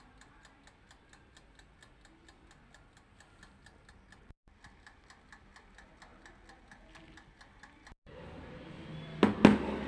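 Mechanical timer of a small electric oven ticking steadily, about five ticks a second, while the timer runs down on the baking. Near the end come two loud clanks as the metal baking tray is handled and taken out.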